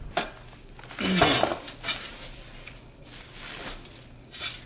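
Metal clinks and rattles of TV tilt-mount brackets and hardware being handled: a few separate clinks, with the loudest clatter about one and a half seconds in.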